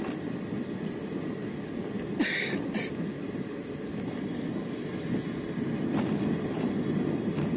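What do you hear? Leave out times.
Wind and rolling road noise on a camera riding along on a bicycle.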